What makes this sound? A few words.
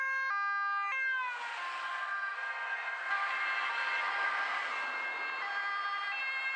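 siren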